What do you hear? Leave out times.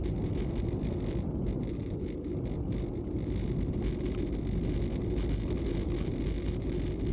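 Bicycle rolling along an unpaved dirt-and-gravel road: a steady low rush of tyre noise and wind on the microphone, with a constant scatter of small clicks and rattles from the rough surface.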